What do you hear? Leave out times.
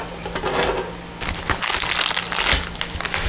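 Plastic bubble wrap crinkling and rustling as it is handled and unwrapped by hand. The crinkles come irregularly.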